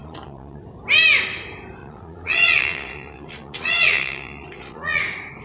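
A trapped kitten meowing from inside a narrow gap between two walls: four short cries, each rising and then falling in pitch, a little over a second apart.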